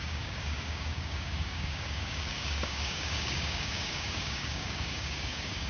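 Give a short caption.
Steady outdoor background noise: a low rumble under an even hiss, with no distinct event standing out.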